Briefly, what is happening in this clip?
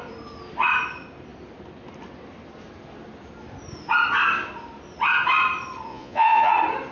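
A dog barking in short bouts.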